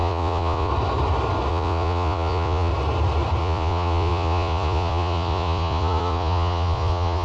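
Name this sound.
train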